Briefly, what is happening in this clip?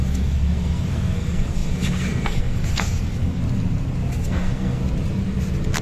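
Glossy pages of a large picture book being handled and turned, with scattered soft paper rustles and clicks over a steady low rumble.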